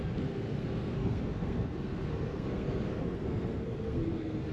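Passenger ferry under way: a steady low engine rumble mixed with wind buffeting the microphone and the rush of water churned up in the wake.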